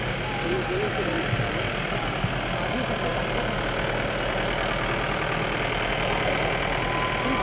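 Outdoor crowd ambience: faint, indistinct voices over a steady noise haze, with vehicles running in the background.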